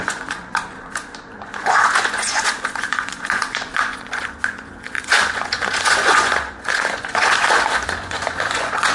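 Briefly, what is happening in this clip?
A 2011-12 Panini Rookie Anthology hockey card pack wrapper being torn open and crinkled by hand.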